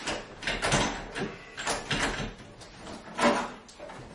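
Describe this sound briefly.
Irregular clunks, knocks and scraping of a Worcester 25i ERP combi boiler's hydroblock assembly being worked loose and manoeuvred out of the boiler.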